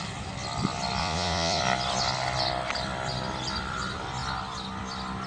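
Single turboprop engine and propeller of a Cessna 208B Grand Caravan at takeoff power, a steady drone with a whine, heard from beside the runway. A brief knock sounds about half a second in.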